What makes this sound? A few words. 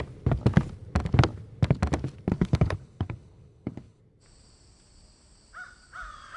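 clatter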